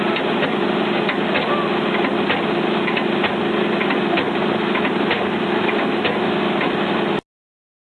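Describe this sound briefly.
Cassava starch plant machinery running steadily. First a steady motor hum with frequent small knocks as cassava roots feed into the hopper.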